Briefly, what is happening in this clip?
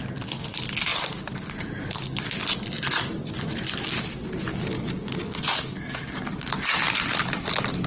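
A 1991 Donruss baseball card wax pack being torn open.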